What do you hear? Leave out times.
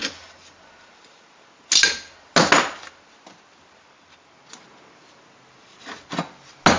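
Metal vise parts and tools knocking and clanking against one another and the wooden workbench as they are handled.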